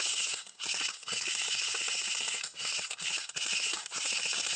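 Airsoft rifle firing on full auto: a fast, even rattle of shots in several long bursts with short breaks between them.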